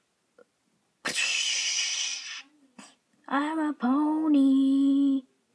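A sudden loud harsh hiss-like noise lasting about a second, then a person's voice holding a long cry that wavers at first, breaks once, and then stays on one pitch before stopping abruptly.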